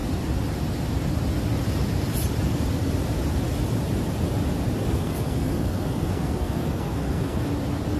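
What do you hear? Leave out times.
Loud, steady ocean surf.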